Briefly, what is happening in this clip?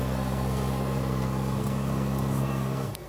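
JCB backhoe loader's diesel engine running steadily as the machine drives over loose dirt and pushes soil with its front bucket, its note shifting in places as the load changes.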